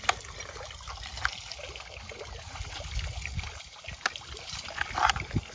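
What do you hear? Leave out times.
Plastic clicks and snaps from a toy M249 gun being handled and loaded with toy shells.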